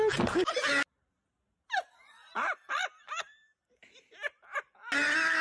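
A man laughing in short, high, falling laughs, starting about one and a half seconds in and growing louder near the end. The earlier sound cuts off abruptly about half a second in, leaving a brief silence before the laughter.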